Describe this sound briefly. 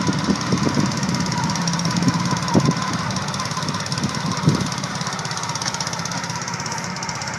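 Ryan Lawnaire V core aerator running steadily, its engine and tine assembly making a constant rapid knocking drone, with a few louder thumps.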